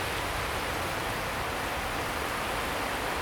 幸福沙灣, North Dist., Hsinchu City - at the beach
Beach, Waves, Zoom H2n MS+XY